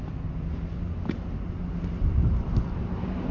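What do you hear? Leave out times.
A vehicle drives past close by on a snow-covered street.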